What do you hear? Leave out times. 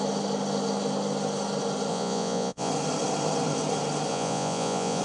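Rim-straightening machine running steadily while an aluminium alloy wheel rim is worked on it, a constant mechanical hum with several steady tones.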